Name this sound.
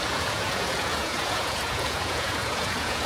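flowing water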